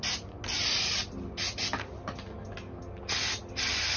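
Aerosol spray can sprayed into an AR-15's barrel in about five hissing bursts: short ones at the start and about three seconds in, a longer one of about half a second around half a second in, and the longest, about a second, near the end.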